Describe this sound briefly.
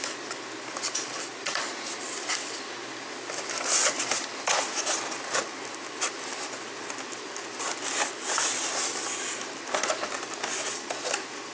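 Clear plastic blister packs and cardboard backing cards of carded action figures being handled: scattered sharp plastic clicks and taps.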